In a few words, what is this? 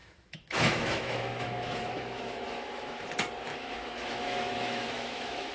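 door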